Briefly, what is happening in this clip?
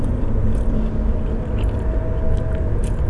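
Close-miked mouth sounds of a person eating: chewing and biting with scattered crisp crunches and wet clicks.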